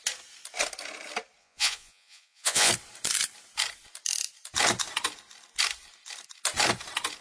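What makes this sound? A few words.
clockwork gears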